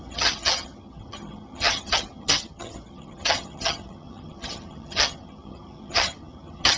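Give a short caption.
Plastic clicks and clacks of a toy pump-action shotgun: light clicks as shells are pushed into the loading port.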